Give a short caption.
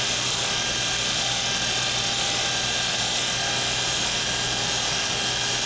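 Electric hair clippers running with a steady hum as they cut short hair.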